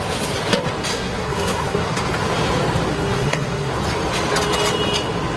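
Steady street traffic rumble, with a few short light clinks of steel plates and a ladle. The sound cuts out for a moment near the end.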